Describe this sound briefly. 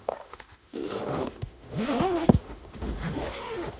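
Handling noise: a phone's microphone rubbing and brushing against clothing as the phone is moved and carried, with irregular scuffs and bumps.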